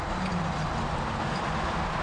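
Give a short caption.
Road traffic heard from a moving bicycle.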